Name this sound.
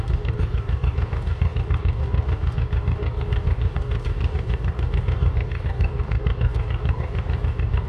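tractor engine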